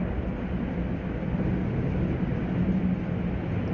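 Steady mechanical drone with a low hum, a machine running in the background.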